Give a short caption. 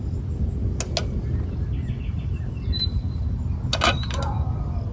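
Metal kebab skewers clicking and clinking against a metal tray and each other as tomatoes are threaded on.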